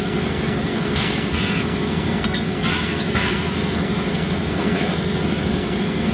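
Steady low drone of an engine running in the workshop. A few short rasping bursts of a socket wrench working the gearbox filler plug sound over it.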